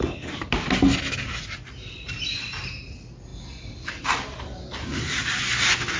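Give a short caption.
Light handling knocks and rustling: a few scattered knocks.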